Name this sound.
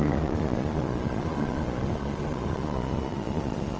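wind noise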